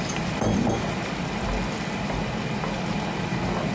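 Pan of mushroom sauce simmering with a steady low bubbling hiss. A single clunk sounds about half a second in.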